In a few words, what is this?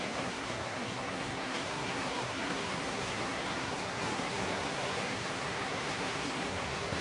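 rain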